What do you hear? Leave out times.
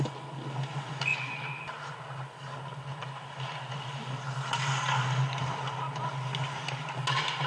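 Ice hockey play close to the goal: skates scraping the ice and sticks working the puck.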